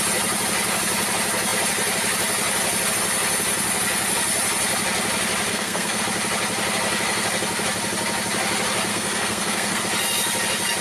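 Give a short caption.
Vertical band saw cutting rough timber slabs over a steady engine running underneath.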